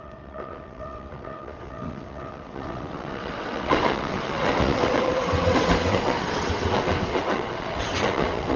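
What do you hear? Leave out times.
Keikyu electric trains moving through the station: motor whine gliding up and down in pitch over rumbling wheel and rail noise.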